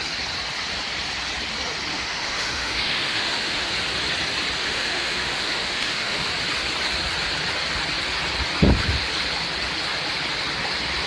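Steady rushing and splashing of water tumbling over small rocky cascades in a hot spring stream. About eight and a half seconds in there is a brief low thump.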